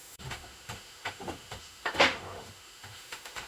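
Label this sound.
wooden boards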